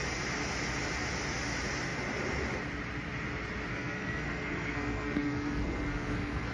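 ANCA FX7 CNC tool grinder running, its wheel grinding a carbide-style cutting tool under coolant spray: a steady rush of coolant and grinding noise over a low rumble and a steady hum.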